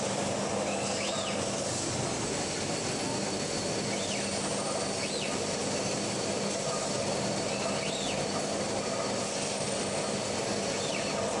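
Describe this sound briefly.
Steady noise of a running automated machining cell, an MT Zanetti transfer machine with a Fanuc six-axis loading robot, under a constant low hum.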